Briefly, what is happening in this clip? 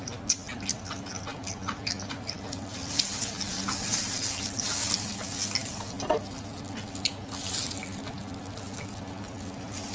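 Close-miked wet chewing and lip smacks of someone eating cooked octopus.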